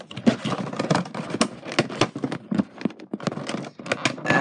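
A cardboard Funko Pop box and its clear plastic insert being handled and opened: a quick, irregular run of clicks, taps and crinkly scraping, busiest near the end.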